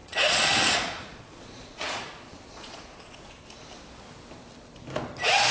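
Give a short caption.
Cordless drill-driver running stainless steel bolts to fasten the sections of a pond aerator intake screen together.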